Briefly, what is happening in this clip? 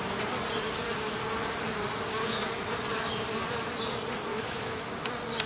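Honeybees buzzing at a hive entrance: a steady hum of many wings.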